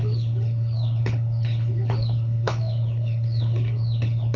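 Birds calling, likely chickens: a steady run of short, high, falling peeps, about three a second, with some lower clucking calls near the end. A steady low hum runs underneath, and a few sharp clicks come through, such as a fork touching a plate.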